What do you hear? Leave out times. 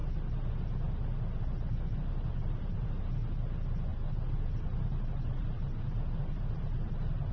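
Steady low hum with an even hiss over it, the background noise of an empty room.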